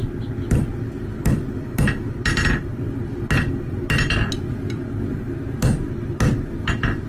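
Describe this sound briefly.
Hand hammer striking a hot steel bar on an anvil face, forging a curled handle.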